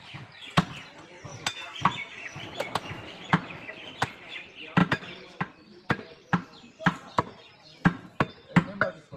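A butcher's cleaver chopping beef on a wooden log chopping block: sharp, irregular strikes, about two a second.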